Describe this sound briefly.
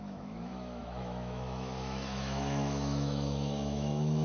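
Benelli TNT 125 single-cylinder 125cc engine accelerating through the gears.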